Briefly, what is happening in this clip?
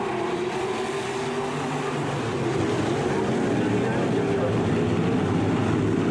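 Several sport modified dirt-track race cars running on the track, their engines loud and steady, with revs rising and falling as they circle.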